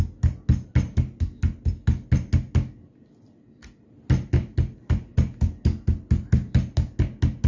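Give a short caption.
Metal meat tenderizer mallet pounding a beef steak on a wooden cutting board.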